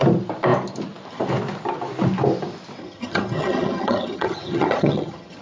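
A yearling Arabian horse being saddled with a small western saddle: irregular knocks, creaks and rubbing of the saddle and tack against the horse, with the sharpest knock about half a second in.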